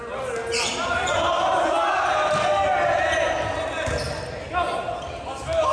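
Players and spectators calling out and shouting in a gymnasium hall during a volleyball rally, with a few sharp thuds of the ball being struck.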